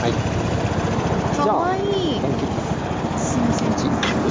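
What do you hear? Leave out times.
A steady engine hum, like a motor idling at constant speed, with faint voices mixed in.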